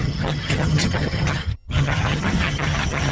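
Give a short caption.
A runner's footfalls on a paved trail, a steady running rhythm of even, repeated steps.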